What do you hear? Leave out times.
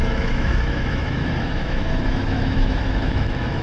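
Yezdi Adventure motorcycle's single-cylinder engine running at riding speed, with steady wind and road noise.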